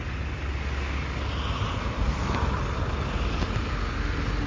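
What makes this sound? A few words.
garbage truck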